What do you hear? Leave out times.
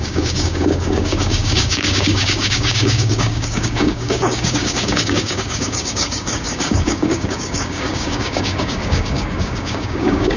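Continuous rubbing and scraping on a boot under repair, quick hand strokes with a few small knocks, over a low steady hum.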